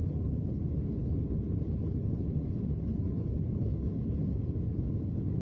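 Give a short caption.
Boeing 767-400 cabin noise heard from a window seat during the climb: a steady low rumble of engines and rushing air.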